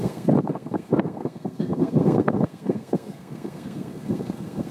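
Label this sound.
wind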